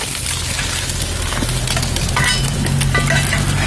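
Eggs, bacon and vegetables sizzling and frying on a hot steel plancha over an open wood fire, with a low steady hum underneath. A metal spatula scrapes on the plate a couple of times in the second half.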